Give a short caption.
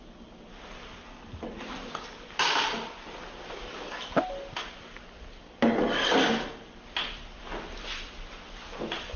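Irregular knocks and scraping rubs on a wooden tabletop as a baby macaque moves about and a small plastic feeding bottle is knocked and set down, with three louder scrapes spread through and a couple of sharp clicks.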